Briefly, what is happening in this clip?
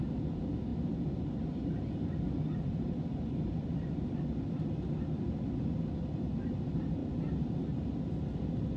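Steady in-cabin noise of an Airbus A320 airliner climbing after takeoff: an even, deep rumble of engines and rushing air, with faint steady hums above it.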